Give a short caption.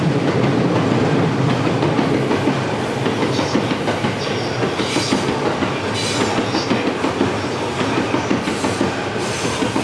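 JR East E259 series Narita Express electric train pulling away. Its inverter-driven motors give a whine that rises in pitch as it starts.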